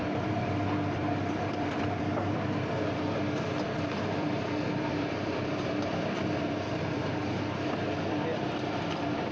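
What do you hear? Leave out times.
Automatic soap-bar wrapping and packing machine running, a steady mechanical hum with a strong low drone.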